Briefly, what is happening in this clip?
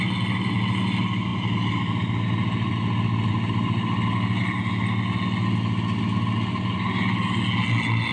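Rice combine harvester's diesel engine running steadily under load while harvesting, a low drone with steady higher whining tones from the machinery over it.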